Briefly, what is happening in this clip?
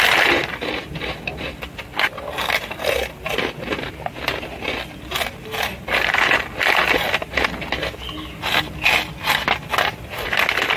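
A crinkly foil snack packet rustling and crackling as it is handled and tipped up to the mouth, with the crunching of Kurkure corn puffs being eaten fast.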